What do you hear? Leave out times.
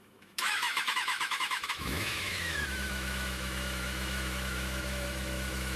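Honda CBR600's inline-four engine.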